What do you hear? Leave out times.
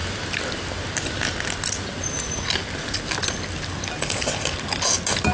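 Blue swimmer crab shells and claws being broken and picked apart by hand at the table: irregular sharp cracks and clicks.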